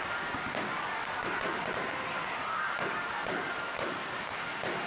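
Aerial fireworks shells bursting, about nine sharp bangs at uneven intervals, some in quick pairs, over a steady background hiss.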